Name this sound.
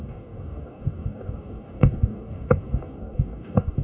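knocks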